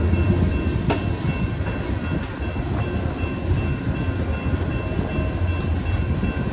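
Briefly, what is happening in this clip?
Loaded coal hopper cars of a freight train rolling past at speed.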